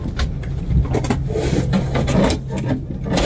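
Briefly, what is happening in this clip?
Inside an Airbus A330-900neo cabin parked at the gate: a steady low hum, with scattered sharp clicks and knocks.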